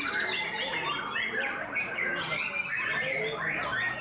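White-rumped shamas singing: a dense, unbroken run of short overlapping whistled phrases, many notes sliding up or down in pitch.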